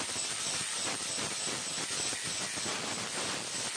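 Electric angle grinder with its disc pressed against the edge of a curved steel blade, grinding metal: a loud, steady grinding hiss over a high motor whine.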